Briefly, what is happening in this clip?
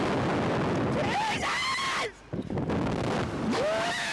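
Riders on a reverse-bungee slingshot ride screaming as they are flung into the air, with wind rushing over the on-board microphone.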